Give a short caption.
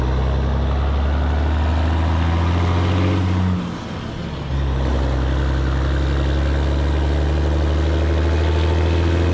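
Peterbilt 362 cabover's Caterpillar 3406B diesel pulling a loaded trailer under power, heard from behind the cab.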